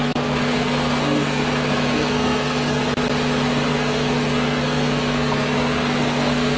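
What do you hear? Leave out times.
Home-movie film projector running with a steady motor hum.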